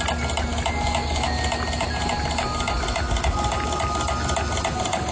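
Model Worthington steam pump running on live steam, clicking steadily at about four strokes a second as it pumps feed water into the boiler.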